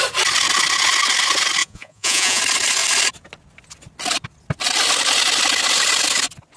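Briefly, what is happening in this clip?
Shop-made frame saw with a 10 tpi metal-cutting band saw blade ripping pine along the grain.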